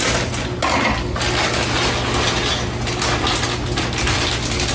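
A cooking utensil clanking and scraping in a stainless steel pot as shredded coleslaw mix is stirred, with one sharp clank about a second in and softer scrapes and clatters after it.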